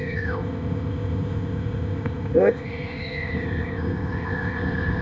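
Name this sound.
train horn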